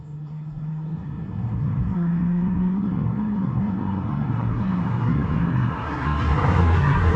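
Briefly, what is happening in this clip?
Lexus IS500's 5.0-litre V8 through an Ark cat-back exhaust as the car drives past, in two separate passes.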